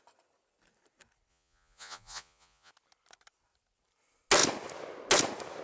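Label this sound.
rifle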